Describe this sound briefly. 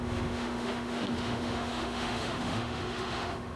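A steady mechanical hum, two held tones over a low rumble.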